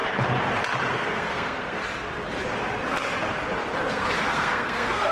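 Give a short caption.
Ice hockey play on a rink: skate blades scraping the ice, with scattered stick and puck clicks and faint shouts from players, all in a steady wash of arena noise.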